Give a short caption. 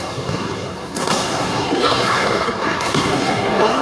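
Badminton rackets hitting a shuttlecock during a rally, a handful of sharp pops at irregular intervals, with footfalls on the court, in a large hall.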